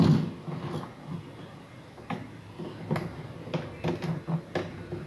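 Pocket-knife blade clicking and scraping against a circuit board while prying a half-desoldered volume potentiometer loose: a string of short, sharp ticks and taps, the loudest about a quarter second in.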